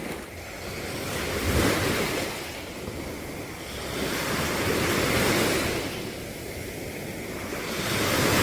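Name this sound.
ocean waves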